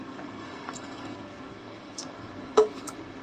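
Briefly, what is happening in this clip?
Scattered metal clinks and knocks of a steel bowl and pieces of goat head meat against an aluminium kadai as the meat is tipped in, over a steady faint hiss.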